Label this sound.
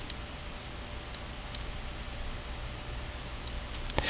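computer keyboard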